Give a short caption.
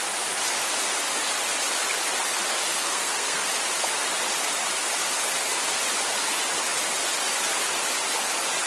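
Steady rain falling, an even hiss of many drops that holds the same level throughout.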